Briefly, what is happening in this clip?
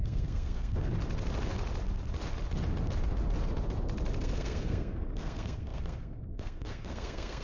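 Battle gunfire: a dense, continuous fusillade of rapid, overlapping rifle shots.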